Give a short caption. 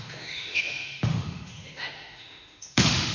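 A volleyball being struck and bouncing off hands and the gym floor in rallies: repeated sharp slaps that echo around the hall, with players' voices.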